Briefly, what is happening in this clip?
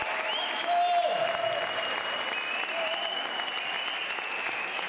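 Audience applauding steadily as the singing ends.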